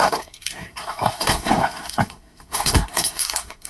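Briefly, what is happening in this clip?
Plastic comic bag and backing board being handled while a comic taped to the board is worked free.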